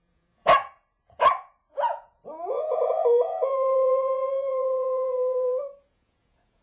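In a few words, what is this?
dog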